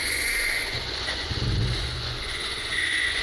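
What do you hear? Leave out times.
Electroacoustic soundtrack.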